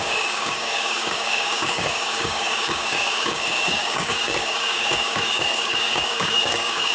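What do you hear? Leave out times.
Electric hand mixer beating mashed banana into a butter and egg mixture in a stainless steel bowl.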